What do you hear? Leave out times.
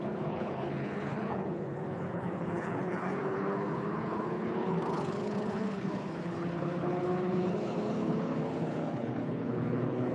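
Racing car engines revving as cars pass on the circuit, each climbing in pitch through a gear and dropping back at the shift, several at a time and overlapping.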